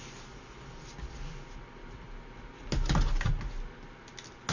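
Cardboard box handled and opened by gloved hands: faint rustling at first, then a cluster of sharp clicks and knocks about three seconds in and another sharp knock near the end.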